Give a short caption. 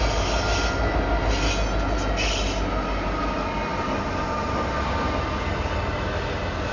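Norfolk Southern double-stack intermodal freight train passing close by.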